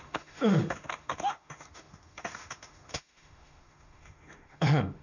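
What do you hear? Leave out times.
Skateboard clattering on concrete in a run of sharp knocks and clicks.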